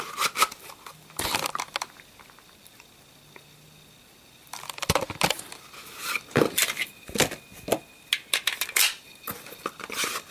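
Handling noise: a pistol being worked into a leather holster, with rustling and crinkling of plastic packaging bags and small clicks. A few sounds come in the first two seconds, then a quieter stretch, then a busy run of rustles and clicks from about five seconds in.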